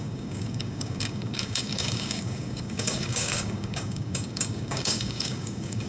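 Irregular light clicks and taps of drapery pins and rod carriers being hooked together and handled, the loudest click about four and a half seconds in.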